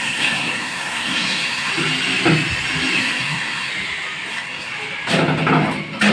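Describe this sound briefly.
Handling and movement noise: rustling with scattered knocks.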